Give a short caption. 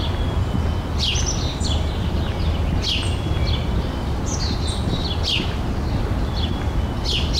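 Songbirds calling in a forest.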